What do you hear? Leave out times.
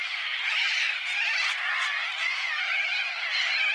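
A large flock of little corellas screeching all at once, a dense, unbroken chorus of cries.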